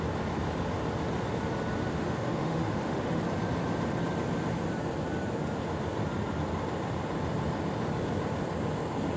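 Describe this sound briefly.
Container truck's diesel engine running steadily, heard from just outside the cab as the truck idles and creeps forward.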